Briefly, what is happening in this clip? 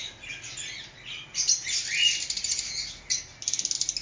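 Many lovebirds chirping and chattering in high, rapid calls.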